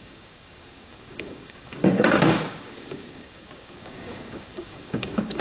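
Handling sounds of rubber vacuum hoses being pushed onto a canister purge solenoid and spring hose clamps worked with needle-nose pliers: a short cluster of clicks and knocks about one and a half seconds in, and a few more near the end.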